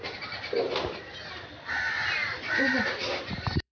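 Harsh bird calls, several in a row, the loudest in the second half, with a sharp knock near the end.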